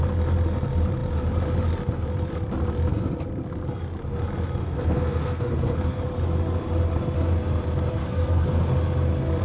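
Skid steer's diesel engine running steadily under load while it travels with a full scraper pan attachment, with a steady whine above the low engine rumble.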